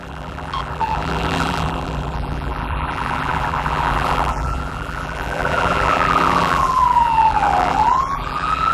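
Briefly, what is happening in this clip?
Street traffic noise with an emergency vehicle siren in a slow wail.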